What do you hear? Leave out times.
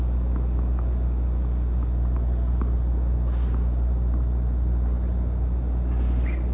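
Steady low hum of court ambience.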